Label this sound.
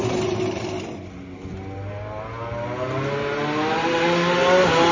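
motorcycle engine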